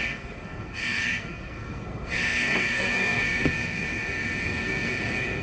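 An electric buzzer sounds two short buzzes about a second apart, then a continuous buzz from about two seconds in.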